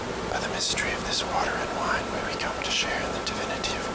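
A man's faint whispered prayer, a few soft hissing syllables, over a low steady room hum: the priest's quiet prayer said while mixing a little water into the wine at the offertory.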